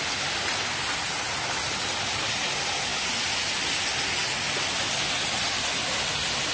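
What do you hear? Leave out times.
Steady, even hiss of water, with no breaks or distinct events.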